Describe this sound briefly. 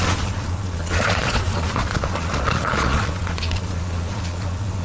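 Crinkling and rustling of jewelry and its packaging being handled, in a few short bursts.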